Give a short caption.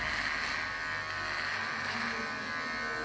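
Electric hair clipper buzzing steadily as it is run through a long beard, cutting it off.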